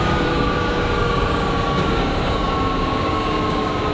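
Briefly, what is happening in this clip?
Jet engine of the Hellfire jet-powered Freightliner semi running on after a drag run, loud and close under the truck. Its turbine whine falls slowly in pitch as the engine spools down.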